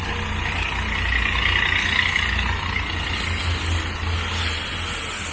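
A heavy lorry's engine and tyres rumble along the road. The noise swells through the middle and eases near the end as the traffic moves off.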